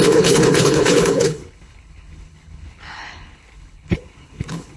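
Singer sewing machine stitching at speed, a rapid even clatter of the needle over the steady hum of its motor, stopping abruptly about one and a half seconds in. After it stops there is a faint rustle and a single sharp click.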